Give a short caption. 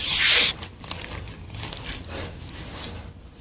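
Scuffling and cloth rustling from a person moving on the floor.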